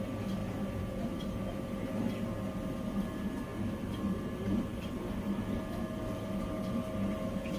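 Small oil mill's electric motor running with a steady hum of several fixed tones, pumping freshly pressed safflower oil out through the filling pipe.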